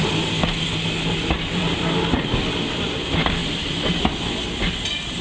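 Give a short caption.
A 1921 Peter Witt streetcar rolls past close by. Its wheels rumble on the rails.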